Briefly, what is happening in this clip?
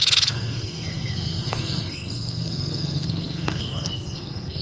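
Crescent-chested babbler calling.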